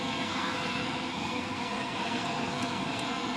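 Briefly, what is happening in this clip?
A steady, unchanging engine drone, with a few faint light clicks of metal utensils on top.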